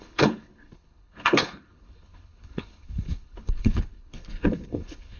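Two sharp clicks, then a couple of seconds of knocking and low rumbling bumps as the camera is gripped and moved around the truck cab.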